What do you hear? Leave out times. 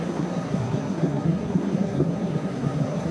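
River boat's engine running steadily at cruising speed, a constant drone with a thin high whine, over water rushing past the hull.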